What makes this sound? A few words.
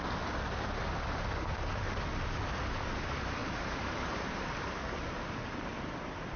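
stream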